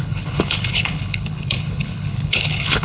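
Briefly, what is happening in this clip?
Folded paper checklist leaflet being handled and unfolded: irregular crinkles and sharp paper snaps.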